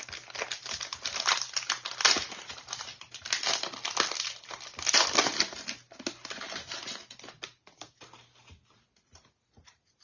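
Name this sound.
card pack wrapper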